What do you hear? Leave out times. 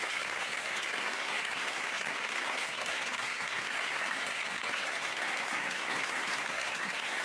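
Audience applauding: steady, dense clapping that goes on without a break.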